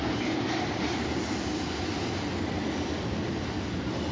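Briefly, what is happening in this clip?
New York City Subway train of R142-series cars pulling out of the station into the tunnel: a steady, loud, low rumble of the train on the rails that eases only slightly as it goes.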